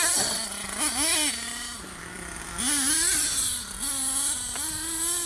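HPI Savage X 4.6 nitro RC monster truck's big-block two-stroke glow engine revving, its pitch rising and falling again and again, with brief steady holds on the throttle.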